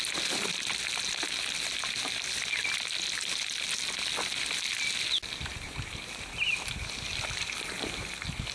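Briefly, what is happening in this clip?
Fish frying in about half an inch of oil and butter in a cast-iron skillet over a campfire: a steady, dense crackling sizzle.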